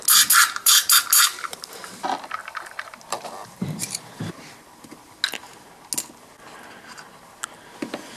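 Aerosol brake cleaner sprayed in several short hissing bursts into a small plastic cup of RC side-pod dampener parts, flushing out the old oil. Then faint clicks and knocks as the cup and parts are handled.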